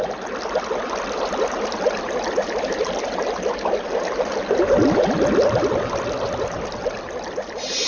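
Babbling, gurgling water, like a small stream, in a busy run of short bubbling sounds. A bell-like chime comes in near the end.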